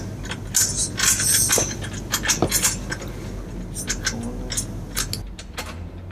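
Small screws being tightened by hand with a screwdriver into T-slot nuts on an aluminium extrusion rail: scattered metallic clicks and short scrapes, busiest in the first three seconds and thinning out after about five seconds.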